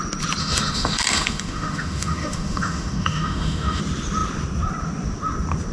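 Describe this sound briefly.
Creek-side outdoor ambience: a steady high-pitched insect drone with faint repeated calls.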